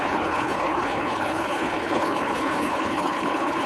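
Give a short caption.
Small rail cart (trolley) running along railway tracks: a steady mechanical rumble of wheels on the steel rails with a constant hum of several tones.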